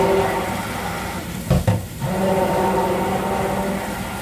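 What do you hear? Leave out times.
Water running from a kitchen tap and splashing into the sink.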